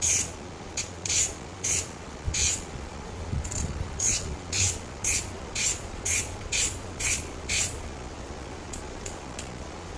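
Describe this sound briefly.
Shimano Sephia BB C3000SDH spinning reel being worked by hand: a few sharp clicks.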